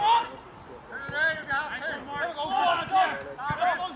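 Players shouting and calling to one another on an outdoor football pitch, several voices overlapping, with a single thud near the end.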